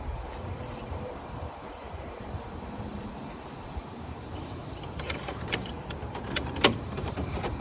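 A low rumble of wind and handling on the microphone while walking, then a few light clicks and one sharp clack about six and a half seconds in, as a backyard gate and its latch are worked.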